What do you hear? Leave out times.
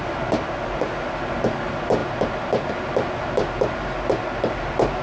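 Chalk tapping on a chalkboard while words are written.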